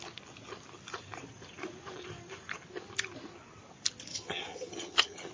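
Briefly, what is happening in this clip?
Close-up chewing and lip-smacking of a mouthful of rice and boiled pork, with irregular sharp clicks and crunches, and fingers scraping food together in a steel plate.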